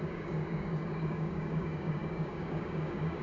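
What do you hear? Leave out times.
Steady low mechanical rumble from a running vehicle.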